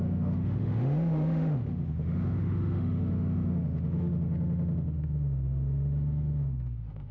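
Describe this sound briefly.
Toyota Sequoia V8 engine pulling under load up a steep, loose dirt trail.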